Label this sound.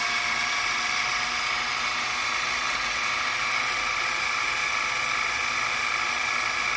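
food processor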